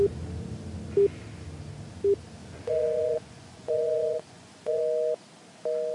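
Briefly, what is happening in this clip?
Telephone tones.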